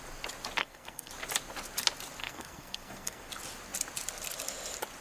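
Close-up eating sounds: roasted chicken pulled apart by hand and chewed, a run of small irregular clicks, smacks and crackles.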